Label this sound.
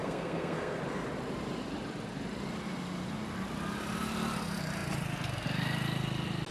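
car engine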